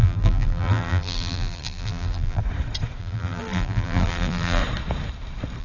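Wind rumbling on the microphone over choppy water lapping at a plastic kayak hull, with a few light clicks and knocks scattered through.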